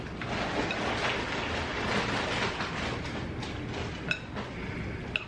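Close-miked eating of black bean noodles: wet slurping and chewing in repeated bursts, with two sharp ringing clinks of chopsticks against the bowl, one past the middle and one near the end.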